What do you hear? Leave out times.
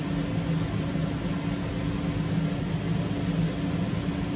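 A steady mechanical hum, even and unchanging, with a constant low drone.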